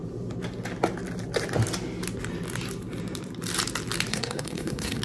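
Foil wrapper of a Prizm football trading-card pack crinkling in short crackly bursts as it is handled and torn open.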